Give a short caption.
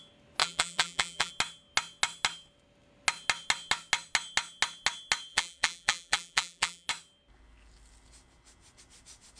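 A hammer drives a steel wedge into the top of a wooden axe handle in the eye of a steel fire-axe head.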